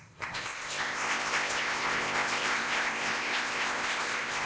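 Audience applause that starts about half a second in, builds quickly and then holds steady.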